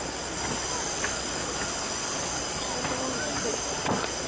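Chorus of insects at dusk: a steady, high-pitched chirring of crickets or similar insects. There are two faint knocks near the end.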